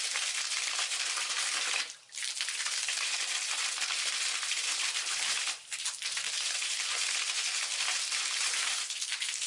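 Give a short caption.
Water from a submersible arching fountain jet spraying and splashing down, a steady spattering hiss.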